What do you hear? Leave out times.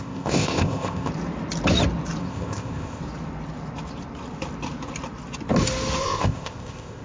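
Parked car with its engine idling, heard from inside the cabin as a steady low hum.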